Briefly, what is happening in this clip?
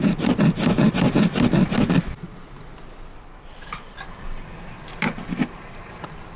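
Kitchen knife chopping garlic cloves on a plastic cutting board.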